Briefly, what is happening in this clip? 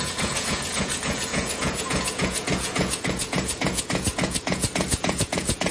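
High-speed CNC sheet-feed press stamping 83 mm tinplate can ends, its strokes falling in a rapid, even rhythm over a steady machine hum.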